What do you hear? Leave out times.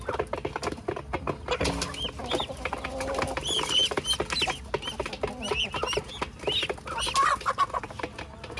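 Muscovy ducklings peeping while they and chickens peck grain from a metal basin, with rapid tapping of beaks on the metal and occasional clucking.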